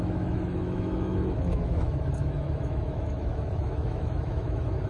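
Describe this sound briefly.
Audi 80 B4's 2.0-litre four-cylinder engine pulling hard under full acceleration, heard from inside the cabin over road and wind rumble. The engine note climbs slowly and steadily.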